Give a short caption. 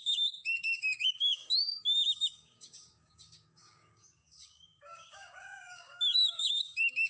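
Oriental magpie-robin (kacer) singing.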